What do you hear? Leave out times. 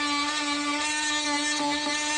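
Cordless oscillating multi-tool running steadily with a scraper blade, stripping paint off a wooden tabletop: a steady high buzz with scattered scratchy ticks from the blade on the wood.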